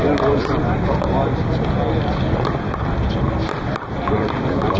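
Scattered, irregular sharp taps and clicks on an outdoor concrete paddleball court, over low voices and a steady outdoor background hum.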